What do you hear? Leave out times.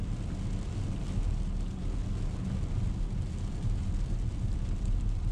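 Steady low rumble of a car driving on a wet road, tyre and engine noise heard from inside the cabin.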